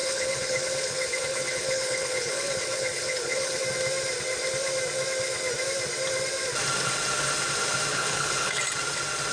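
Electric bowl-lift stand mixer running, beating buttercream frosting in its steel bowl: a steady motor whine with hiss. The whine shifts to a higher pitch about six and a half seconds in.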